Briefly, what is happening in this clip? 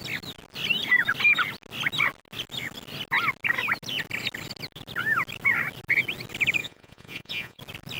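Crested lark singing: a long run of quick, slurred, twittering notes, on and off throughout.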